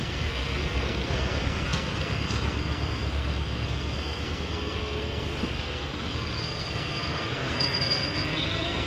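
Steady low rumble of road traffic, with a few short high-pitched squeals about two-thirds of the way through.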